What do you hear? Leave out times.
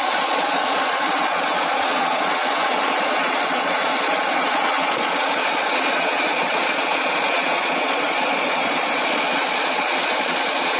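A few light clicks.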